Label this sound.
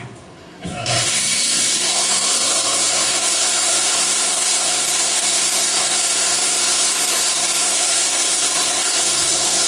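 CNC mill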